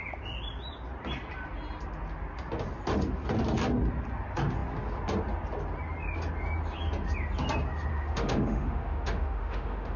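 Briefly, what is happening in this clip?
Foil-faced insulation liner crackling and rustling as hands press and smooth it onto a van's bare metal side panel.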